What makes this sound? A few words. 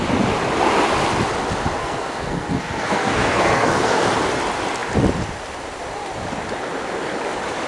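sea waves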